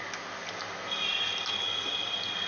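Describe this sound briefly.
Wet squelching and small clicks as a hand kneads spice-marinated raw chicken pieces in a stainless steel bowl.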